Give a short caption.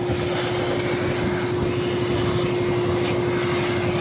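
Gutter vacuum running with a steady whine, its ribbed hose nozzle sucking up sand, grit and moss from the paving edges, with debris crackling as it is drawn through the hose.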